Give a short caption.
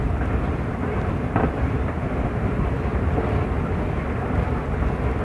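Steady low rumble of a moving walkway running through a long underground passage.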